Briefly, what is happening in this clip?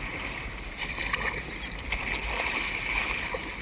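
Kayak being paddled through light chop.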